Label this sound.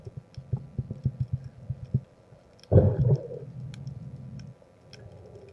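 underwater bubbles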